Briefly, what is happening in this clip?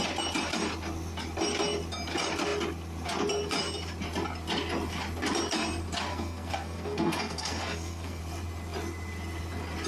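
Excavator-mounted hydraulic breaker hammering rock: a rapid, continuous run of hard metallic blows from the chisel, over the steady low hum of the excavator's engine.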